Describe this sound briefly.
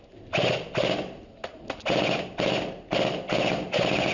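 Electric airsoft rifle firing in a series of short bursts, each a fast mechanical rattle of shots.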